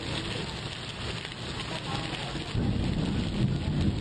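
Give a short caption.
Heavy rain pouring down, with the low rumble of a container freight train rolling past.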